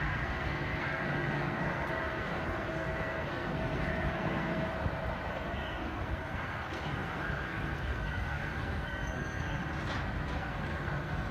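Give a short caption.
Jet airliner engines running with a steady rumble and a faint whine, holding an even level with no spool-up or fade.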